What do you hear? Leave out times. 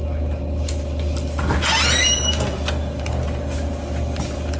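Steady low hum of a quiet room.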